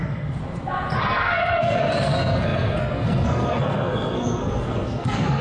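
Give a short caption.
Volleyball rally in a gymnasium: several sharp thuds of the ball being struck, under continuous shouting from players and spectators. Everything echoes in the large hall.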